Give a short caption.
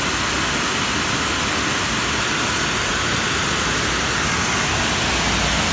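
High-pressure washer pump driven by a 3 kW electric motor, its lance jetting water into the air at about 160 bar.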